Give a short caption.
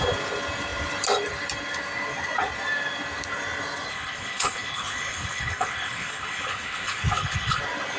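Scattered sharp clicks and light metallic taps.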